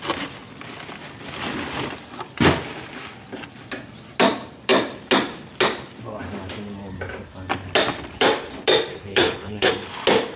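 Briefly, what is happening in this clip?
Hard tools striking concrete and stone rubble: a single loud knock.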